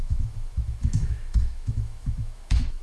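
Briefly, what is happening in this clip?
Typing on a computer keyboard.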